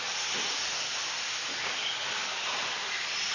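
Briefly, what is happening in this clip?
Radio-controlled 4x4 short-course race trucks running laps on an indoor dirt track: a steady hiss of motors and tyres on the dirt, with a high whine that comes and goes as trucks pass.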